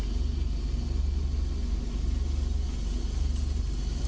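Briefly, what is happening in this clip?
Car engine idling steadily, heard from inside the parked car's cabin as a loud low rumble.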